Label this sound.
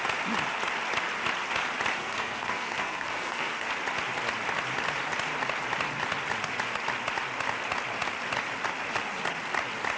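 applause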